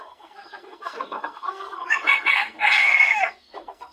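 A flock of Cochin and frizzle bantam chickens clucking, with a rooster crowing about two seconds in, one call of over a second whose pitch drops at the end.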